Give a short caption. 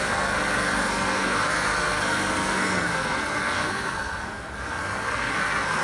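Off-road 4x4's engine running under load as the vehicle works its way up a steep muddy bank.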